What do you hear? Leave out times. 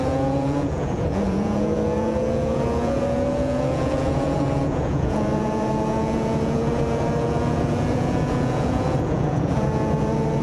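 Mazda RX-7's rotary engine heard from inside the cabin, pulling hard through the gears.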